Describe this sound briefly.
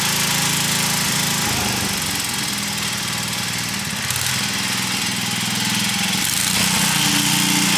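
Sears ST/16 garden tractor engine running steadily.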